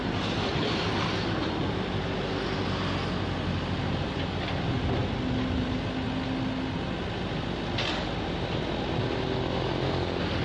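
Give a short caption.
Komatsu PC78UU excavator's diesel engine running steadily under working load.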